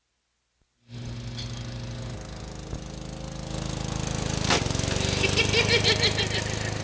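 A small petrol engine, a lawn mower's, starts up about a second in and runs with a rapid, even chugging that grows louder, with a sharp click a little past halfway. Near the end a man's voice speaks and laughs over it.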